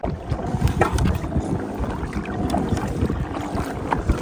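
Wind buffeting the microphone over small waves lapping at a pedal kayak's hull: a steady rushing with a low rumble and scattered light knocks.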